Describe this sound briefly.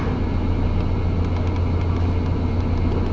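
Low, steady rumble of a docked roll-on/roll-off ferry's engines.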